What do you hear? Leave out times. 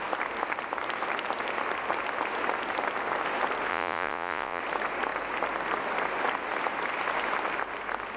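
Audience applauding.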